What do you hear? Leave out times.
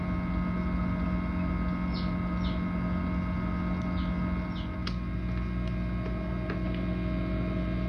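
Steady electrical hum of an egg incubator, with short high peeps from hatching chicks heard again and again, in small clusters. A couple of faint clicks come in between.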